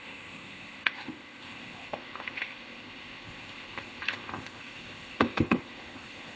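Pot of water with peas and potatoes at a full boil as soaked rice is stirred in with a wooden spoon: a steady bubbling and sloshing, with several sharp knocks of the spoon against the pot, the loudest a few near the end.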